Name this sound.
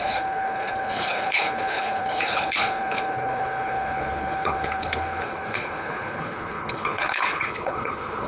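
woodworking tools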